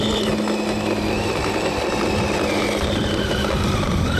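RC snowmobile's brushless electric motor whining with the rattle of its studded track: the whine drops in pitch in the first second and climbs sharply near the end as the throttle comes back on. The clatter is what the owner puts down to the track running on the drive spool.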